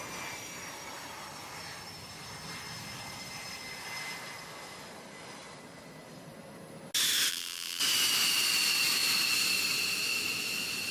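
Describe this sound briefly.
Fighter jet engines at taxi power: a steady rushing hiss with a high whine.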